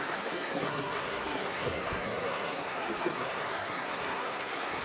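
Several 4WD radio-controlled buggies racing together in a large indoor hall: a steady, unbroken mix of motor whine and tyre noise.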